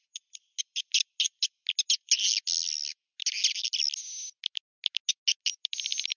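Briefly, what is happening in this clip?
Swiftlet call recording, a lure track played to draw swiftlets to a nesting house: rapid, densely repeated high-pitched twittering chirps with nothing low, broken by a few brief sudden cut-outs.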